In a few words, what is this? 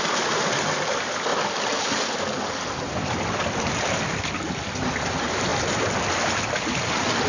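sea waves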